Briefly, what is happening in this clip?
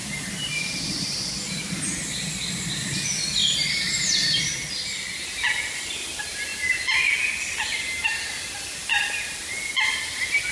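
Woodland birds singing.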